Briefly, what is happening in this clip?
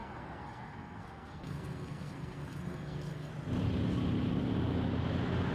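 Sea surf swelling and fading as waves wash in and draw back, three slow surges.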